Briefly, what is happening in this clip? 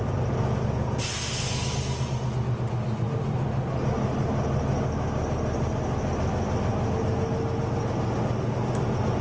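Diesel engine of a vintage Ganz Árpád railbus running steadily under power, heard in the driver's cab, with a low drone and a fast even beat.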